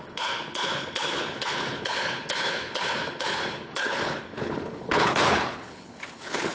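Rapid, evenly spaced hammer taps on the steel cylinder of a 50-ton hydraulic bottle jack, about three a second, each with a metallic ring, as the cylinder is worked loose from the crud-packed base. They are followed by two louder scraping sounds, the second near the end, as the heavy cylinder shifts on the base.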